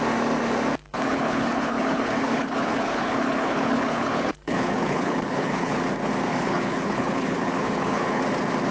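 Konig SD-570 four-cylinder two-stroke engine and propeller of a Maya ultralight running steadily in flight, mixed with wind noise. The sound drops out briefly twice, about a half and four and a half seconds in.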